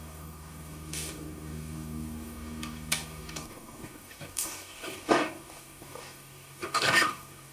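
A steady electric buzzing hum that cuts off about three and a half seconds in, followed by metallic clinks and clanks of Ford C4 automatic transmission parts being handled on a workbench, the loudest knock about five seconds in and a cluster of clatter near the end.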